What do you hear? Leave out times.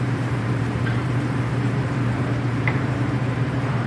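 Steady low hum with a few faint knife taps on a cutting board.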